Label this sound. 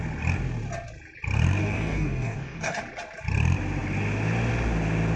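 tractor engine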